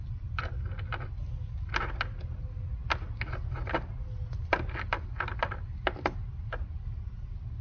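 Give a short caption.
Small loose metal parts from a battery-terminal repair kit, bolts, nuts and wedge pieces, clicking and clinking as they are handled and sorted. The clicks are scattered and come in short runs, over a steady low hum.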